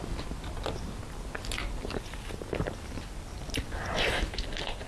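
Close-miked eating sounds of a mouthful of cream cake: sharp wet mouth clicks and lip smacks, with a louder, noisier mouthful about four seconds in as a spoonful of cream goes into the mouth.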